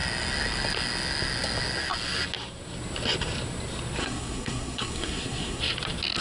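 A dog sniffing close to the microphone, with scattered sharp clicks and taps throughout.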